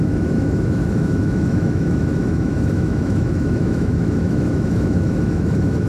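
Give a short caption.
Jet airliner cabin noise in the climb after takeoff: a steady loud roar of engines and airflow.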